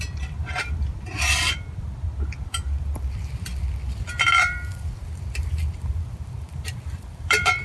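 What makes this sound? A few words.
spatula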